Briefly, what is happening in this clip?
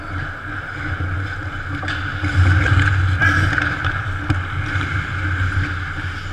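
Ice rink ambience during hockey play: skate blades scraping the ice and sticks and puck clacking now and then, over the arena's steady hum.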